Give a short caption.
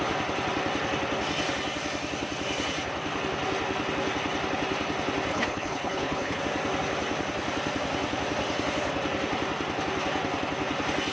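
Engine-driven circular sawmill running steadily, its large disc blade cutting through soft kapok (randu) wood being fed past it, with the sharper cutting noise rising for stretches.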